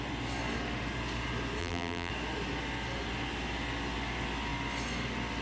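Steady low hum of refrigeration machinery, with a few faint, steady whining tones above it.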